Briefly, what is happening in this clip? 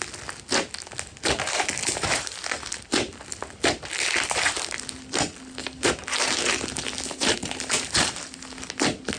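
Hands squeezing, stretching and folding a large glossy slime mixed with foam beads and glitter, giving sticky crackling and many sharp pops and clicks.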